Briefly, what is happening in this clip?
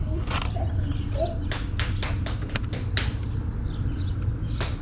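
Plastic CD jewel cases clacking against each other as they are handled in a CD tower stand: a quick run of sharp clicks.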